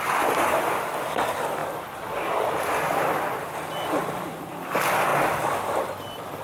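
Small waves washing onto the sand, rising and falling in swells every couple of seconds. A single sharp click comes about one and a half seconds in.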